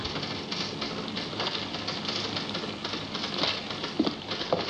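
Busy office background: typewriters clacking irregularly, with footsteps.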